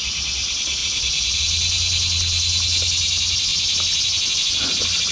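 A steady chorus of insects, a dense high-pitched buzz with a fast pulsing texture that swells a little toward the middle, over a low steady rumble.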